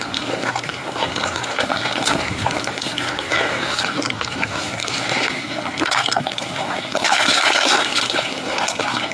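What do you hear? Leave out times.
Lake water splashing and sloshing at the shoreline as a largemouth bass is lowered into the water and released.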